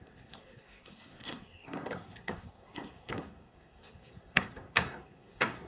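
Hammer striking a wooden shed floor panel: a string of irregular knocks, softer at first, then four louder blows in the second half.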